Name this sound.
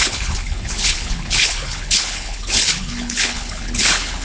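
water splashing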